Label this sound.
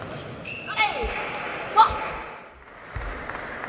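table tennis ball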